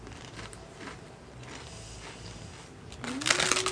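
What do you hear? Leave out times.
Crisp fried plantain chips being bitten and chewed.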